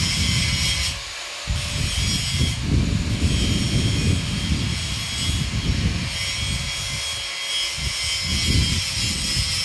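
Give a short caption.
Electric angle grinder spinning up to a steady high whine, its pitch sagging briefly as it bites into metal clamped in a vise.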